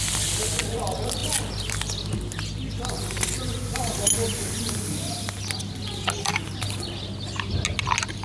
Cafe em Barca dAlva, Douro, Portugal. Mapa Sonoro do rio Douro. Caffe in Barca dAlva, Douro, portugal. Douro River Sound Map
19 February 2014